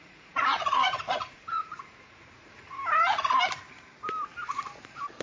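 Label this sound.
turkey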